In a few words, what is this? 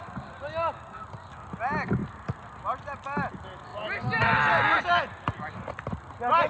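shouting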